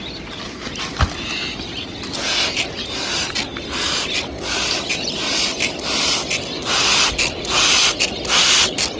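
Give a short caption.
Metal scraper blade scraping and chipping at damp clay and gravel in an earth bank, with loose dirt pattering down.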